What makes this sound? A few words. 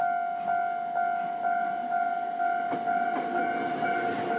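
railroad crossing bell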